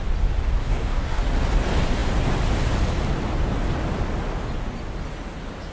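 Wind buffeting the microphone over the wash of the sea. A louder rush of noise swells about halfway through, and the whole sound gradually fades toward the end.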